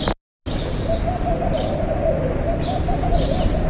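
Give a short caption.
Small birds chirping outdoors.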